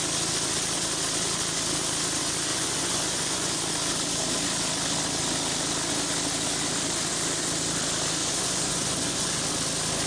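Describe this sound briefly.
Pressure washer engine running steadily, with the hiss of high-pressure water spraying from a rotary surface cleaner onto concrete.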